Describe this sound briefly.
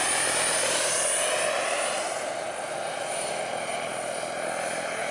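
Turbine engine and rotor of a large radio-controlled EC-120 scale model helicopter in flight: a high, steady turbine whine over the rotor noise.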